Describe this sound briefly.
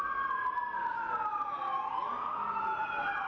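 A fire engine's siren wailing, its pitch sweeping slowly up and down in long rises and falls.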